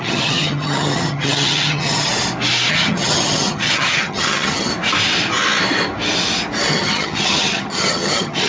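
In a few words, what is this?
breathing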